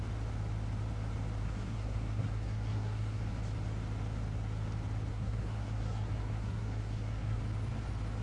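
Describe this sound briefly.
Steady engine and road drone of an airport apron bus, heard from inside the cabin while it drives, with a strong low hum that holds unchanged throughout.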